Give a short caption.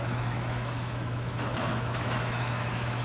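Chain-driven garage door opener running steadily with a low hum as the sectional door travels along its tracks.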